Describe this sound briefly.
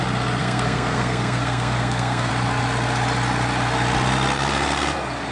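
Tractor diesel engines hauling loaded sugarcane trolleys. First a steady, low engine drone as a tractor approaches.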